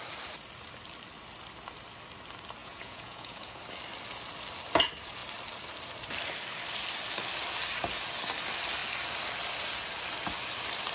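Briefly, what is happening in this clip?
Thick pepper sauce with snails frying and sizzling in a pan, stirred with a spoon.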